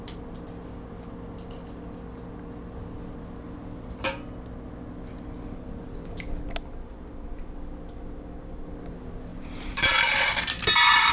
Goss - Grove, Boulder, CO, USA - Dinner Time